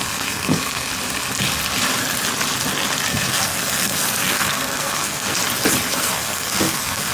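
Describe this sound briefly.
Food frying in a wok, with the spatula clicking against the pan.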